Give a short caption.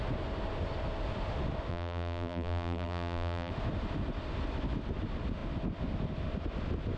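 Honda ADV 350 scooter's single-cylinder engine running at a steady cruise, under heavy wind buffeting on the microphone and road noise, with a faint steady tone throughout.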